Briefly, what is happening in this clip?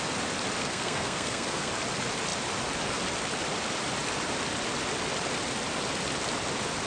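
Whitewater rapids rushing over boulders and rock ledges: a steady, unbroken rush of water.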